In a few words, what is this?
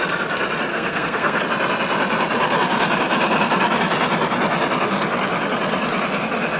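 model train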